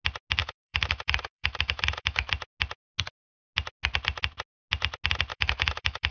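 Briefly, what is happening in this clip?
Typing on a computer keyboard.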